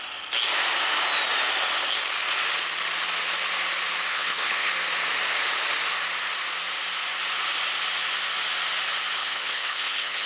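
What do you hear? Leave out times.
Angle grinder winding down.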